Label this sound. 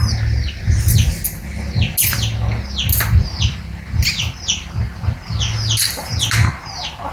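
chirps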